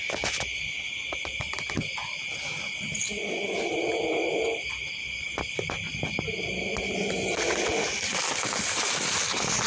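Crickets chirring steadily in the background while a frightened ginger kitten gives low drawn-out growls, twice, about three and about six and a half seconds in.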